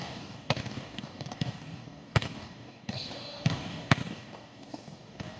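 A volleyball being played off the hands and bouncing on the hard court floor: a series of sharp slaps, irregularly about one a second, echoing in the large hall.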